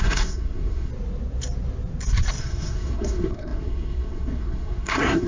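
Handling noise from a small wooden demonstration rig: three brief scraping, rustling bursts, one about two seconds in carrying a low knock, over a faint steady hum.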